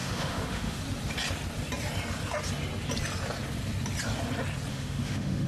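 A metal spatula stirring and scraping chilli chicken in an aluminium kadai, a few scrapes about a second apart over a steady sizzle, as cornflour slurry is stirred in to thicken the gravy.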